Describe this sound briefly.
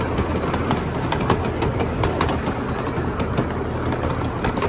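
Small ride-on park train running along its track, heard from one of its open cars: a steady low hum under a running rumble, with frequent clicks and clacks from the wheels on the rails.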